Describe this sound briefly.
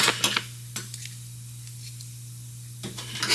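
Metal valve-spring shims clinking against each other as they are picked through by hand.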